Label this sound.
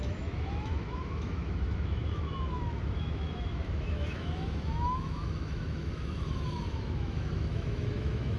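siren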